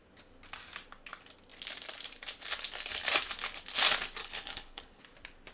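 A foil trading-card pack being torn open and its wrapper crinkled. There is a run of crackling from about two seconds in to nearly five seconds in.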